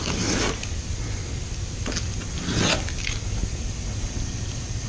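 Green masking tape being peeled off a car door's freshly baked clear coat: two short ripping pulls, about half a second in and near three seconds in, with a few small clicks between, over a steady low hum.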